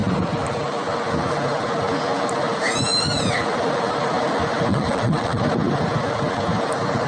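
Steady road rumble, rattle and wind noise of a ride in an open-sided passenger rickshaw, with a constant faint hum running under it. About three seconds in, a brief high warbling chirp cuts through.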